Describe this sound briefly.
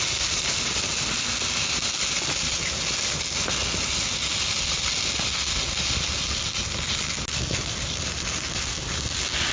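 Pork frying in a frying pan, sizzling steadily.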